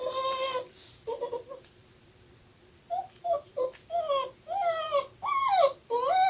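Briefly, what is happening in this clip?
A puppy whining.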